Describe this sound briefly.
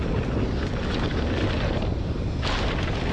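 Wind buffeting the bike-mounted microphone over the steady rumble of a Yeti SB165 mountain bike's knobby tyres rolling fast down a dry dirt trail, with frequent short clatters as the bike hits bumps and roots.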